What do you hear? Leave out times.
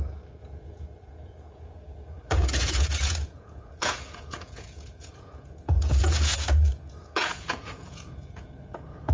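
Metal spoon scooping damp play sand from a plastic tub and tipping it into a 3D-printed enclosure.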